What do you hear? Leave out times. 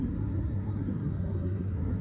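Airliner jet engine at climb power just after takeoff, heard from inside the cabin as a loud, steady, deep rumble with a faint whine above it.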